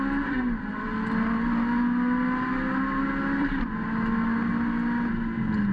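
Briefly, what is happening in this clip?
Lotus Exige rallycross car's engine heard from inside the cockpit at racing pace. It revs up and drops back sharply several times as it shifts gear, over a steady rush of tyre and road noise, with a few sharp clicks.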